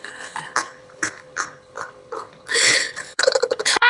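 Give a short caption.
Short giggles and snickering.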